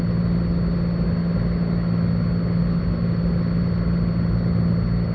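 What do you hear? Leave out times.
Cessna 182 Skylane's piston engine and propeller droning steadily in level cruise flight.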